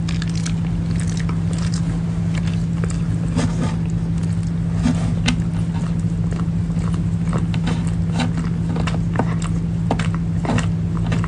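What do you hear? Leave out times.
Newborn puppies making scattered soft wet clicks and smacking sounds over a steady low hum.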